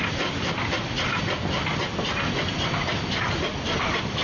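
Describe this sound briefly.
Narrow-gauge steam train on the move: coaches clacking steadily over the rail joints with the 2-8-2 steam locomotive working ahead and some steam hiss.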